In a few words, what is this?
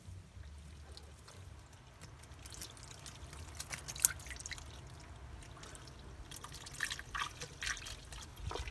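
fish splashing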